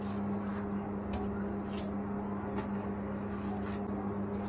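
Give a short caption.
A steady low hum runs throughout, with scattered short scrapes and taps of a trowel and hands working cement mortar into a tiled wall around a shower valve.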